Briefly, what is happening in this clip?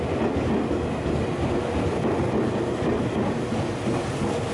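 Tokyu 8500 series electric train pulling out of a station.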